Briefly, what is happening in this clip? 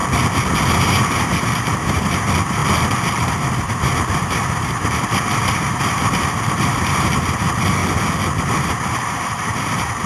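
Steady road and wind noise of a car driving at speed, heard from inside the car.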